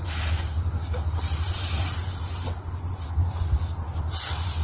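Dry hay rustling and crackling as it is forked and tossed onto a tractor trailer, with two louder swishes, about half a second in and near the end.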